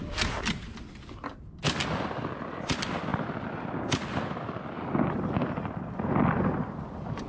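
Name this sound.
shotgun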